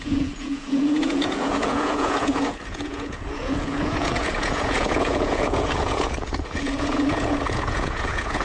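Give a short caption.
Electric scooter being ridden off-road: a steady motor whine that comes and goes, over a constant rumbling rush.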